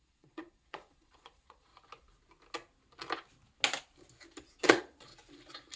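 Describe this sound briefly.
Irregular clicks and knocks of the plastic housing of a DeLonghi EC220 espresso machine being handled and pried at with a screwdriver. A part is still stuck fast.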